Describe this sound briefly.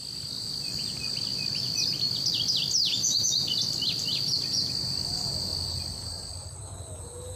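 Tropical outdoor ambience.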